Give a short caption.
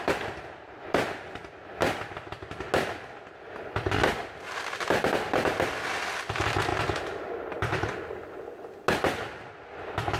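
Aerial fireworks going off.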